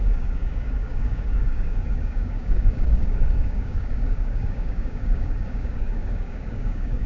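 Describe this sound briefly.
Steady low rumble of a car's engine and tyres, heard from inside the cabin while driving slowly through town traffic.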